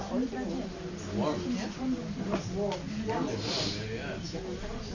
Kaiser-Wilhelm-Platz, Berlin, Deutschland - Hall
inside the Free Masons'Guild Hall, bodywork training session about to begin